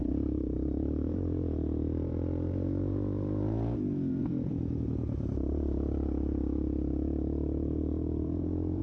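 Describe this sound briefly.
Yamaha Warrior 350 ATV's single-cylinder four-stroke engine, freshly rebuilt and on its break-in ride, running under load on a trail with its note rising and falling over and over as the throttle is worked.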